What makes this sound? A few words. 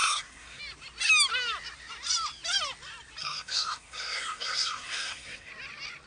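gull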